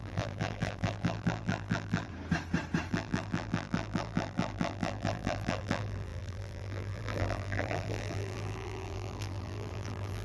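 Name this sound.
knocking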